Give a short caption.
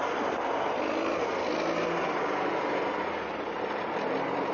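1971 Caterpillar 950 wheel loader's diesel engine working under load, its pitch rising and falling as the machine digs into a gravel pile and raises a loaded bucket.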